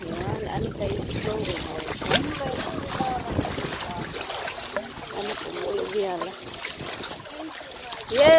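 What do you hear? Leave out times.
Wind buffeting the microphone over small sea waves lapping and splashing against granite shoreline rocks.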